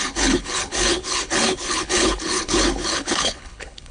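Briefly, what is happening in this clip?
A hand saw cutting through a wooden branch resting on a log, in quick back-and-forth strokes.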